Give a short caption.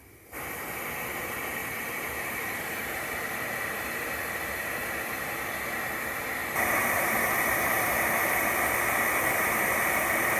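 Stainless-steel kettle at the boil on a portable gas stove, steam hissing steadily from its spout.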